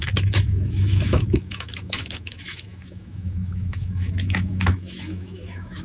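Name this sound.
marker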